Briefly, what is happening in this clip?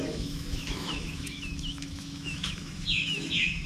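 Small birds chirping over and over in short, quick calls.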